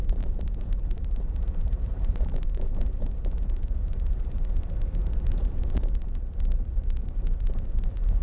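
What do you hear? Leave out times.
A vehicle driving on a gravel dirt track.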